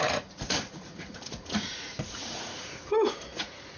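Fingers scraping and picking at brown packing tape on a cardboard box, then tape peeling off the cardboard, with a short pitched squeak about three seconds in.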